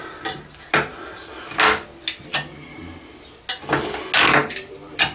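A hand tool scraping and clinking against a metal table saw top in a series of short, irregular strokes, with a longer scrape about four seconds in.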